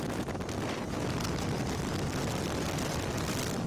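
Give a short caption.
Honda Africa Twin motorcycle under way, its engine and transmission running steadily, recorded close to the gearbox, whose noise the owner takes for a noisy transmission.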